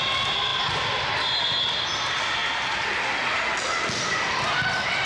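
Indoor volleyball rally in a large, echoing hall: the ball struck and bouncing with a few sharp knocks, and players' voices calling out over a steady din.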